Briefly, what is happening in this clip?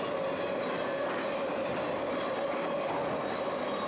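Freight train of autorack cars rolling steadily past at close range, with a loud, even clatter of wheels on the rails. A steady high ringing tone runs through it.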